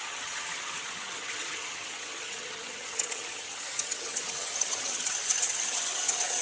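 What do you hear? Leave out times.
Model railway train running on its track: a steady hiss.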